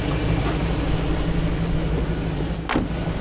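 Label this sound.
car engine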